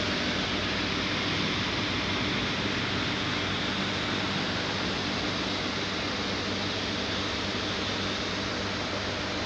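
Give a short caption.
Boiler-room machinery running: a loud, even roar over a steady low hum, with motor-driven water pumps on the boiler's piping.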